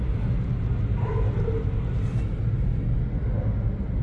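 Steady low rumble inside a moving cable-car gondola cabin as it travels along its cable.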